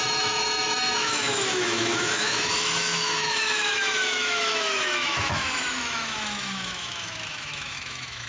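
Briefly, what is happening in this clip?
Lamello Zeta P2 joiner motor running at full speed while cutting Clamex P-14 connector slots in thick mitred hardwood.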